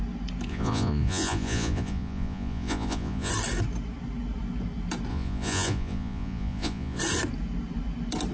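Round chainsaw file rasping across the cutter teeth of a Stihl chainsaw chain, in about seven separate forward strokes a second or two apart, the file lifted between strokes.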